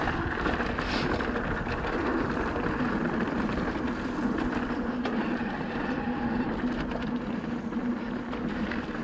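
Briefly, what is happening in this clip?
Merida eOne-Sixty electric mountain bike riding fast downhill on a gravel trail: a steady rush of tyre and wind noise with frequent small knocks and rattles from the bike over the stones.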